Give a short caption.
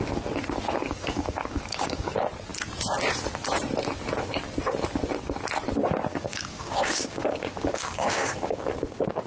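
Close-miked mouth sounds of someone biting and chewing a matcha crepe cake.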